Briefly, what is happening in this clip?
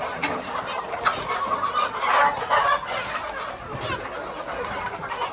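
A large flock of domestic hens clucking and calling continuously, many voices overlapping, with scattered short clicks among them.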